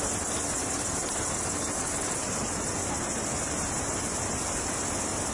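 Continuous high-pitched shrilling of an insect chorus, steady and unbroken.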